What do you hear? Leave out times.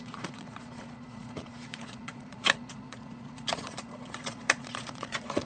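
Handling of a cardboard box and plastic-wrapped packaging.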